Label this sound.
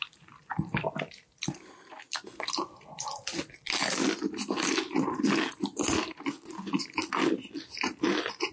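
chewing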